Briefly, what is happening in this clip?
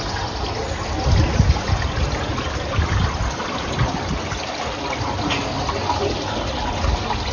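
Water trickling and pouring steadily from a garden water feature.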